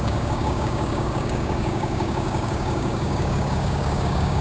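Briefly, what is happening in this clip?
Truck engine idling steadily.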